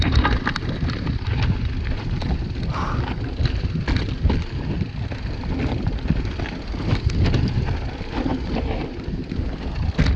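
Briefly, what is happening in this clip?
Mountain bike descending a rocky, loose-gravel trail: tyres crunching over stones and the bike rattling and knocking over rocks, with an uneven low rumble of wind on the microphone.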